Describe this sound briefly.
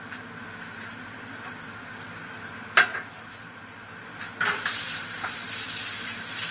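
Kitchen tap running into a stainless steel sink as a baking tray is rinsed, with knocks and clatter of the tray against the sink and dishes.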